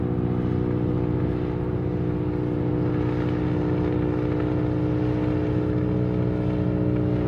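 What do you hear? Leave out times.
A four-engine jet climbing away, a dense rush of jet noise.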